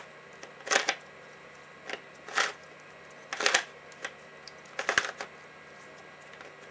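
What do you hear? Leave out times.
Layers of a custom 3x3x2 Rubik-type puzzle with ABS plastic parts being turned by hand.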